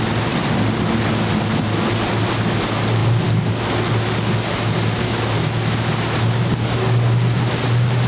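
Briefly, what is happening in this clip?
A 200-horsepower speed boat under way, with wind buffeting the microphone and water rushing past the hull.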